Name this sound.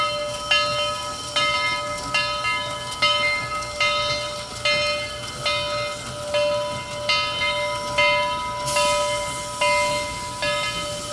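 steam locomotive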